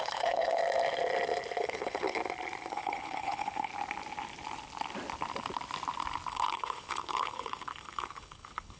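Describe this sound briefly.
Liquid poured from a metal flask into a small cup.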